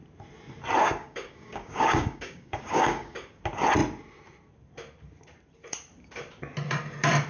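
Scissors slitting the plastic wrap on a trading card box: four loud scraping strokes about a second apart, then quieter handling of the box and wrap.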